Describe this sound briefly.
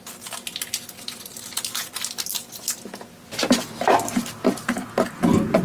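Hands wrapping a thin, freshly boiled wood-veneer strip around a knife handle and taping it with painter's tape: scattered small clicks, crackles and rustles.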